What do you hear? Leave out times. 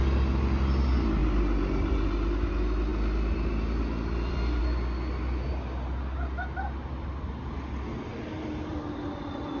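Articulated city bus pulling away.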